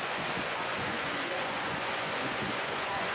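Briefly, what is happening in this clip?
Steady, even hiss of room noise in a large hall.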